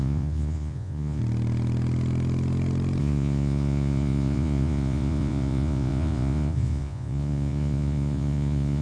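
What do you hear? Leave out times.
Kawasaki W800's air-cooled parallel-twin engine running through its stock exhaust under way. The revs climb and drop back sharply at two gear changes early on.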